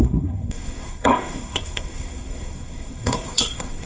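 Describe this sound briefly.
A hand-held jar-lid opener prying the metal cap off a glass jar of tomato sauce, with a series of sharp metal and glass clinks.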